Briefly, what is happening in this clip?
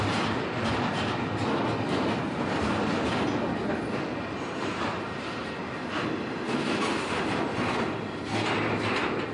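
Union Pacific double-stack container train's loaded well cars rolling past close by.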